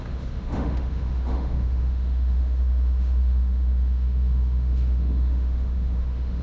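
Garaventa six-seat chairlift running, a steady low mechanical drone and hum, with a few short clicks in the first two seconds.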